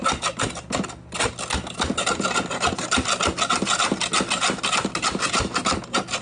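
Steel flat margin trowel scraping wet, compacted grass clippings off the inside of a steel mower deck in rapid, repeated rasping strokes. The blade peels the caked grass off in large pieces.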